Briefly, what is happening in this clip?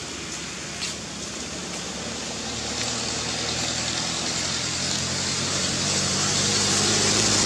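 Road traffic: vehicle engines and tyre noise running steadily.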